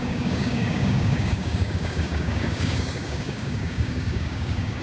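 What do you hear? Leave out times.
Double-stack intermodal freight cars rolling past at speed: a steady, loud rumble of steel wheels on rail that holds through the whole pass.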